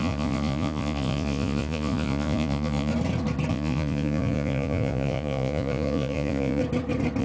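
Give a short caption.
Mercury 225 EFI V6 two-stroke outboard running steadily on a test stand, its pitch shifting slightly now and then.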